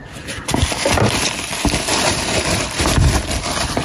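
Rustling and crinkling as a watch box is opened and a watch is lifted out of its plastic wrapping, with a few light clicks and knocks of the box.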